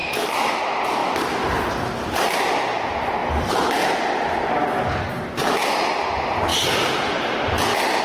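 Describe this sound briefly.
Squash rally: the ball is struck by rackets and smacks off the court walls in a run of sharp, irregular impacts, with short squeaks of shoes on the wooden court floor in between.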